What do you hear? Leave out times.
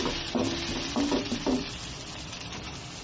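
Onion and garlic sizzling in oil in a nonstick wok over low heat.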